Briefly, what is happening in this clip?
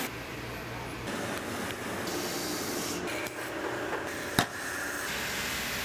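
Boot repair work.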